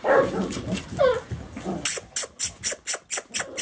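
Miniature American Shepherd puppies at play: two short cries falling in pitch in the first second and a half, then a quick, even run of short hissy sounds, about six a second, from about halfway through.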